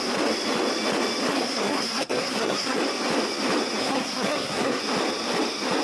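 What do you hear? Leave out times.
Male bird-of-paradise in courtship display.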